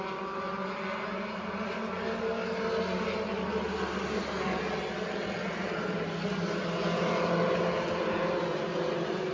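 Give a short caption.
A pack of pure stock race cars running laps on an oval track, several engines running together, their pitch rising and falling as the cars pass.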